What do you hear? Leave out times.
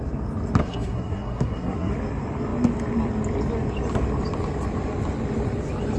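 Steady low outdoor background hum with faint voices here and there.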